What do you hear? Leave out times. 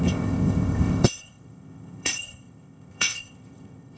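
Sledgehammer blows on a steel truck leaf-spring leaf held across an anvil, hammering it into shape.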